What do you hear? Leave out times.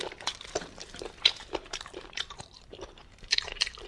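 Close-miked chewing of braised pig's ear, its cartilage crunching in irregular crackles.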